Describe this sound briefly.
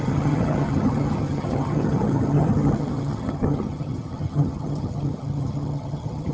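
Thunder over steady heavy rain.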